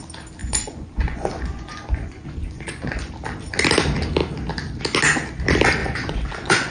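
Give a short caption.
Cats eating from ceramic bowls: faint, irregular chewing and crunching with small clicks, in clusters and pauses.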